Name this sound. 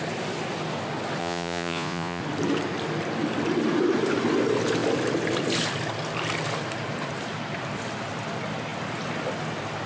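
hot tub water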